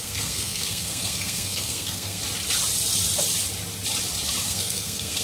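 Kitchen tap running into a sink, hands working under the stream, the splashing getting louder and softer as they move.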